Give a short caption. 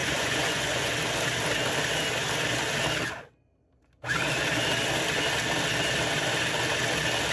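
Electric blender chopping nuts, running loud and steady in three long runs.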